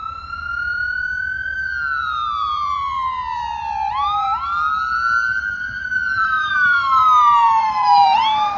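Ambulance siren wailing in slow rising and falling sweeps, with two wails overlapping slightly out of step, over a low rumble of engine and road noise. It grows louder and then fades near the end as the ambulance drives off.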